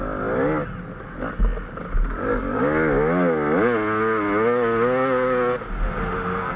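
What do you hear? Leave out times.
KTM 250 EXC two-stroke enduro motorcycle engine revving hard, its pitch climbing and dropping again and again as the rider works the throttle and gears through deep sand.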